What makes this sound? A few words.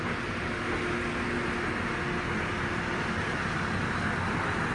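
diesel train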